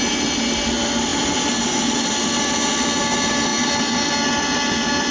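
TIG welding arc burning steadily on stainless steel sheet while a bead is laid: an even hiss with a faint buzzing whine.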